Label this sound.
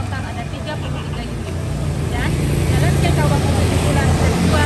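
road traffic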